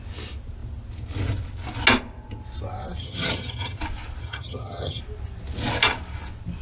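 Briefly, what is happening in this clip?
A kitchen knife slicing down through a peeled pineapple, rasping through the fruit as pieces are cut off around the core.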